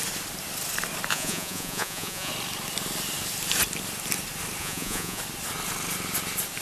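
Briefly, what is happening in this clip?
Domestic cat purring steadily while being brushed with a rubber grooming brush, with a few faint clicks.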